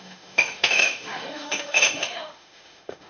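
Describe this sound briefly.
Glazed ceramic mugs clinking against each other as they are handled and lifted out of a box, in several short clusters of sharp clinks.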